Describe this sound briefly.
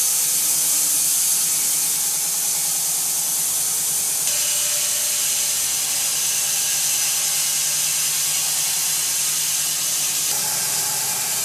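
Bandsaw sawmill running steadily as its blade cuts through a walnut log, a hissing cut over the machine's steady hum.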